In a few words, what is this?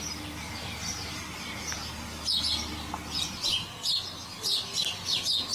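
bird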